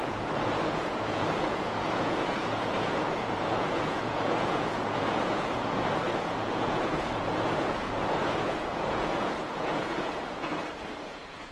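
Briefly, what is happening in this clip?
A JR Freight container train hauled by an EF210 electric locomotive crossing a steel girder bridge at speed.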